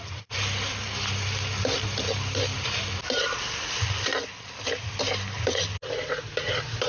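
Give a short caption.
Metal ladle stirring and scraping in a wok, with repeated clacks against the pan over sizzling, as grated raw mango mixed with shrimp paste fries with onions. A steady low hum runs underneath.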